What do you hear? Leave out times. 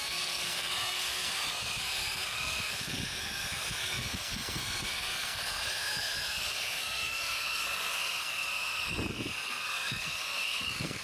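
Electric drill spinning a sanding pad against a plastic headlight lens.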